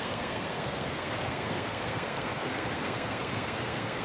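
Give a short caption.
Small waterfall splashing down a rock ledge onto stones: a steady rush of falling water.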